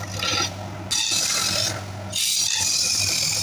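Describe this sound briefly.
A hand-held chisel scrapes and cuts into the hollow of a wooden mortar spinning on a lathe, in repeated rasping strokes over the steady hum of the lathe's electric motor.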